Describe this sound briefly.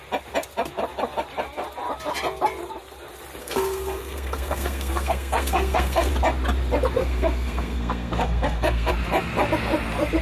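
Brown laying hens clucking while they peck at cooked azuki beans spread on straw, with clusters of sharp pecking clicks.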